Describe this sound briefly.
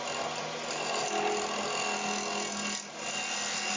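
Wood lathe spinning a Siberian elm and red resin bowl while a steel turning tool cuts against it, a continuous scraping over the steady hum of the lathe. The cutting breaks off briefly a few times as the tool is lifted.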